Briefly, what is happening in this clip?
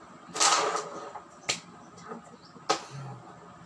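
Carrom being played on a wooden carrom board: about a dozen sharp clacks at irregular intervals as the striker is flicked into the coins and they knock against each other and the board's frame.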